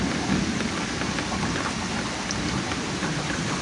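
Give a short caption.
Rain falling steadily in a thunderstorm.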